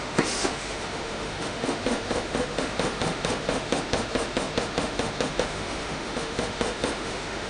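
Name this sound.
pencil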